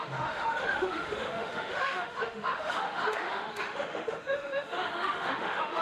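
Studio audience laughing, many people at once, with the laughter rising and falling.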